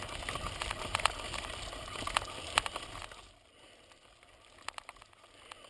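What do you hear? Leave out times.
Mountain bike rolling over a gravel dirt track: tyres crunching on loose stones, with a dense rattle of many sharp clicks from the bike and its camera mount.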